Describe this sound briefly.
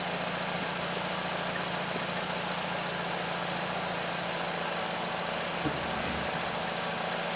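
Nissan Qashqai's 2.0-litre four-cylinder engine idling steadily.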